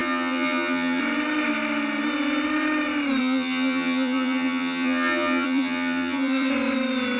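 Drone's electric motors and propellers whining steadily in flight, heard from on board, with a pitch that wavers slightly up and down as the motors adjust.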